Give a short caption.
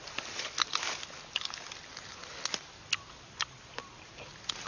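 Charred, crisp skin and meat of a grilled pig head being pulled apart by hand and chewed: a run of irregular sharp crackles and crunches.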